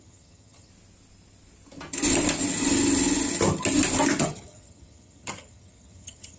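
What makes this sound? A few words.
sewing machine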